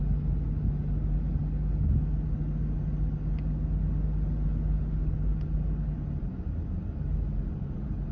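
Car driving slowly on hard beach sand, heard from inside the cabin: a steady low engine hum and tyre rumble, the hum falling away about two-thirds of the way through.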